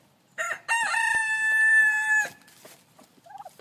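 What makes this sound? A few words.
rooster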